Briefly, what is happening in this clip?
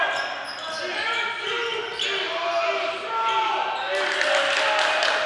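Live game sound in a gymnasium: voices of players and spectators calling out.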